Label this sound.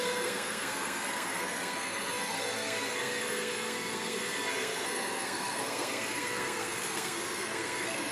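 vacuum cleaner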